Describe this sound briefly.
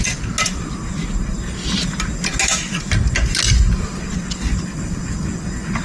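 Irregular small metallic clicks, taps and clinks of a screwdriver and loose metal parts being handled while the motor-mount screws are taken out of a Lionel Standard Gauge 318 locomotive, with a few louder clanks scattered through.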